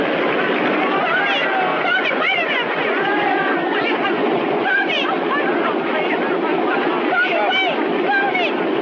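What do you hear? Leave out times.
A crowd of many voices calling out and cheering over a steady drone from an aeroplane engine.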